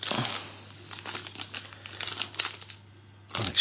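Clear plastic wrapping around a power adapter and cables crinkling and rustling as they are handled and lifted out of a cardboard box, with small irregular clicks.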